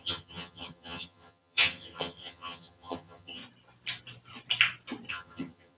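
Close-up chewing of a crispy rice cereal treat: irregular crunches and wet mouth clicks, the sharpest crunch about two seconds in.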